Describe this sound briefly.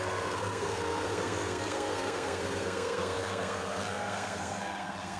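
Propellers of a manned multirotor hoverboard droning steadily.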